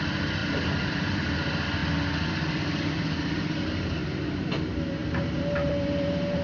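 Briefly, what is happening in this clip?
2007 Sumitomo SH220LC-3 excavator's diesel engine running under hydraulic load, with a steady whine, as the upper structure slews round and the boom lifts.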